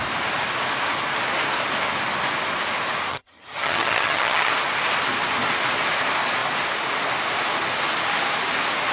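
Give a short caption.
Steady heavy rain drumming on a corrugated tin roof, with water running and dripping off the roof edge.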